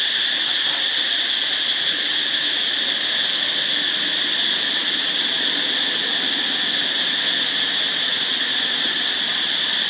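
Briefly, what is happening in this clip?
Steady, high-pitched insect chorus droning without a break in the forest around the monkeys.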